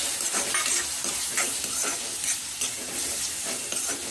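Spoon stirring and scraping through an onion, tomato and peanut masala in a hot metal kadhai, the mix sizzling in the oil, with many quick scrapes of the spoon on the pan.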